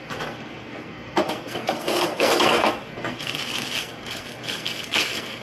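Metal utensils clattering and rattling in a kitchen drawer as a hand rummages through it, in short bursts about one and a half and two and a half seconds in, with a last click near the end.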